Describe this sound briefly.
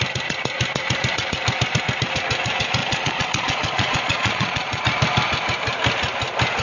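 Restored 16 hp Briggs & Stratton I/C engine running steadily, with an even, rapid exhaust beat.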